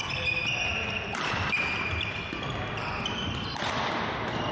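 Badminton practice: several sharp hits of rackets on shuttlecocks, the clearest about a second in and near the end, with short squeaks of sports shoes on the hall floor.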